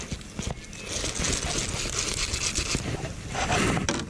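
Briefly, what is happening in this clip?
Low steady noise of wind and water around a fishing kayak.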